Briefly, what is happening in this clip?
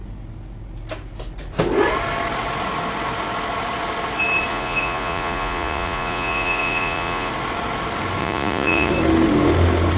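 A few clicks.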